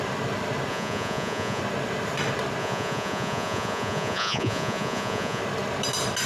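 Steady hiss from the stove with a pot of stir-fry cooking on it. About two-thirds of the way in there is a short squeak that falls sharply in pitch, and near the end a few quick metal clinks against the stainless steel pot.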